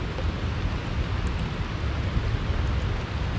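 Steady hiss of rainwater running in a shallow stream over the cobblestones of a roadside gutter.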